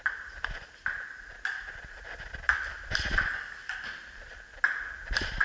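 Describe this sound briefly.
Table tennis rally.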